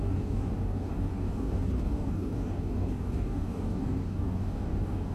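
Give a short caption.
Steady road and engine noise inside a vehicle cruising at highway speed: a constant low rumble.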